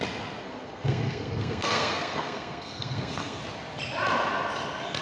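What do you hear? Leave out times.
Badminton play in a sports hall: sharp racket hits and footfall thumps echo a few times, over voices.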